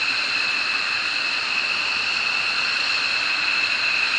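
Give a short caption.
High, steady turbine whine from jets and ground equipment on a fighter flight line.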